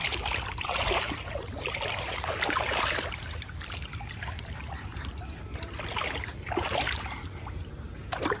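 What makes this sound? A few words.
splashing water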